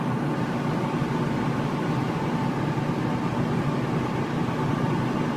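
Carrier Crusader gas furnace's bottom blower fan running steadily at the start of the heating sequence: an even whoosh with a faint hum.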